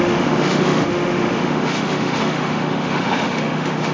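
Engine of a water-jet stake-driving rig running steadily at a constant pitch. It powers the pump that forces water into the sand to sink wooden mussel (bouchot) stakes.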